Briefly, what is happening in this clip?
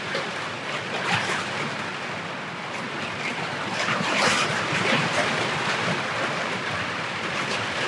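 Stormy weather outside.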